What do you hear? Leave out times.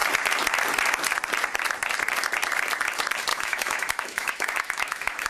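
Small audience applauding.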